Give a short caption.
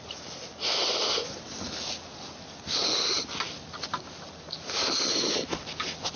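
A person slurping ramen noodles.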